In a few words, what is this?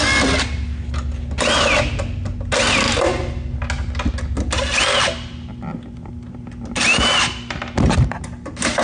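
power drill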